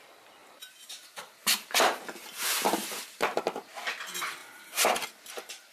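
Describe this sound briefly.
Knife and cleaver chopping on a wooden cutting board.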